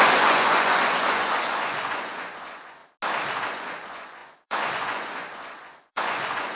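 Audience applauding, fading out over about three seconds. The same applause then starts abruptly and fades away three more times in short, clipped stretches.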